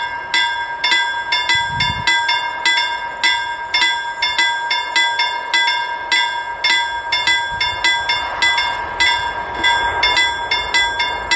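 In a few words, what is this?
freight train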